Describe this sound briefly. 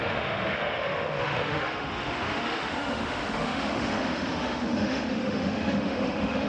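Delta Airbus A330-200's twin jet engines at take-off thrust, a loud steady roar as the airliner lifts off and climbs away.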